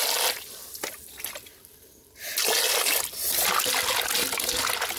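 Water pouring in a stream into a metal pot of sliced green eggplant, stopping about half a second in. After a short pause, hands swish and rub the eggplant pieces in the water, sloshing and splashing, to wash them.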